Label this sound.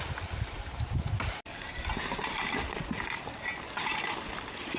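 hoe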